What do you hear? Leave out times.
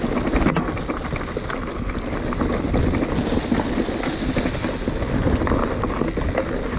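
Mountain bike riding over a rough trail: wind buffeting the microphone over the tyre noise and a steady clatter of small knocks and rattles from the bike.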